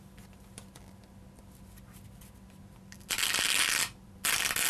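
Sewing needle poked through the tip of a paper cone and scratched across a rough surface: a loud rasping scratch, louder because the needle sets the whole paper cone vibrating. One short stroke starts about three seconds in, a brief pause follows, then a second longer scratch begins.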